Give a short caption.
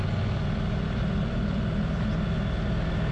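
Honda motorcycle's parallel-twin engine running under way, with steady rushing noise from riding; the engine note holds steady.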